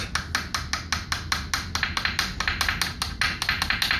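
Rapid, even, light hammer taps on steel, about seven a second, driving the lower timing sprocket onto the crankshaft nose of a Nissan VQ35DE V6 on an engine stand. The taps are kept gentle so the tight-fitting sprocket goes on without scratching.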